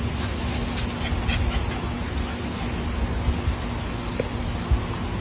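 Steady outdoor background of chirping crickets or insects over a low rumble, with a soft thump about four and a half seconds in.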